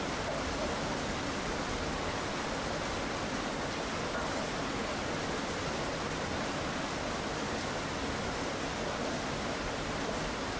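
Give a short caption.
Steady rain falling on a window, a dense even hiss with a few louder drops standing out now and then.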